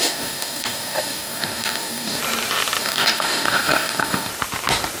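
Fabric being handled, with light rustling and scattered small clicks and taps that grow busier in the second half; the sharpest click comes about four and a half seconds in.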